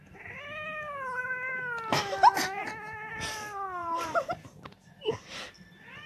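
Domestic cat yowling in protest at a clothes peg clipped onto it: one long drawn-out yowl of about four seconds that drops in pitch at its end, then shorter angry calls. A few brief scratchy noises come over the yowl.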